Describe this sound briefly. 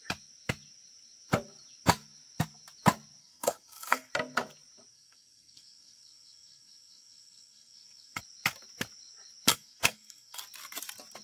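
A machete blade worked rapidly back and forth across a green bamboo pole.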